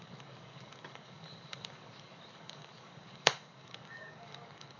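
Firewood burning in a metal stove, crackling with scattered small snaps and one sharp, loud pop about three and a half seconds in.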